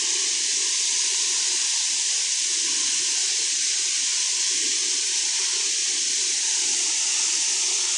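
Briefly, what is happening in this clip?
Waterfall's falling water making a steady, unbroken rushing hiss.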